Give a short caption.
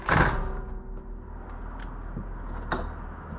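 Mechanic's tools clicking and knocking on metal.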